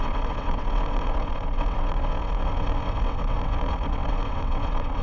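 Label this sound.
quad bike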